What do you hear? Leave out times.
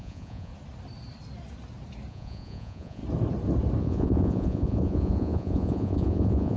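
Thunder.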